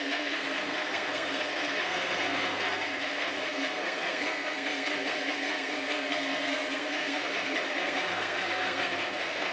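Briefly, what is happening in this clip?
Small feed pellet mill running steadily under load as grain mash is pressed through its die: a continuous mechanical whine with a grinding noise.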